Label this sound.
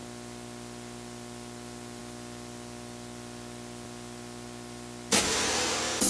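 electronic keyboard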